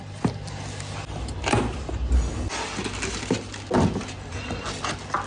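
A few separate clicks and knocks from a new laptop and its packaging being handled during unboxing, the loudest nearly two seconds in, over a low steady hum.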